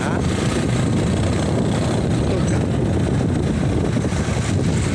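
Loud wind buffeting the phone's microphone while riding a motorcycle, with the motorcycle's engine running underneath.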